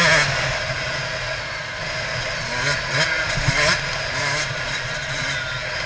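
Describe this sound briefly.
A 2014 Yamaha YZ125 two-stroke single-cylinder motocross engine revving up and down over and over as the bike is ridden hard around the track, its pitch rising and falling with each gear and throttle change, with occasional knocks from the bike over the ruts.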